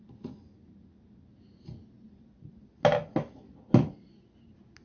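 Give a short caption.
A Blum Tip-On unit being handled against a Movento drawer slide, giving a few light clicks.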